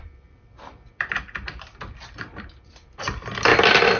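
Light clicks and taps of small tools being handled on a workbench, then, near the end, a loud rustle of about a second as the freshly wound voice coil with its parchment-paper wrap is slid off the winding spindle.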